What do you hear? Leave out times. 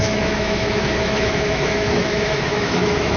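FDM 3D printer running mid-print.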